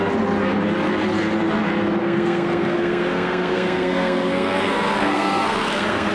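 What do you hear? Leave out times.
Several 1500 cc banger racing cars' engines revving together, their pitches rising and falling as they race and jostle.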